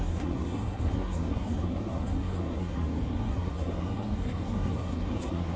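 Car engine idling, a steady low rumble heard from inside the cabin, with a few faint clicks of chewing on top.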